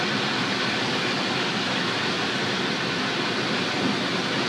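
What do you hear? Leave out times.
Steady in-flight noise inside a small aircraft's canopied cockpit, a constant rush of air and engine noise, with a few brief knocks.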